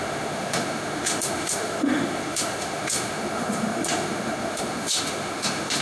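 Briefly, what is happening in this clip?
Irregular sharp clicks and small taps as the packaging of a new mascara is handled and worked at to get it open.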